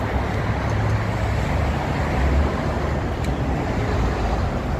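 Steady street traffic: a continuous low rumble of cars and other vehicles going by.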